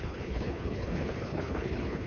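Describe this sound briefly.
Passenger train running at speed, heard from on board by the window: a steady rumble of wheels on the track mixed with wind rushing across the microphone.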